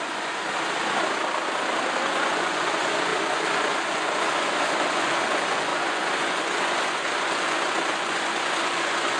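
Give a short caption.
Truck-mounted Heizohack wood chipper running steadily while it chips logs.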